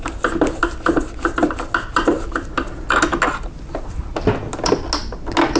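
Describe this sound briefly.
Scattered small clicks, taps and scrapes as a screw is worked out of an electric unicycle's plastic shell by hand and with a screwdriver.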